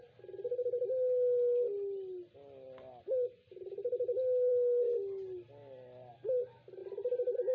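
Puter pelung ringneck dove cooing over and over, about every three seconds. Each coo opens with a quick rolling stutter, holds a long steady note, then drops to a lower one, followed by a short falling run of notes.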